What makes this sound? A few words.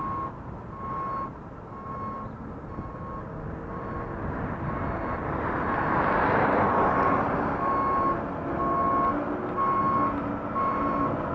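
reversing alarm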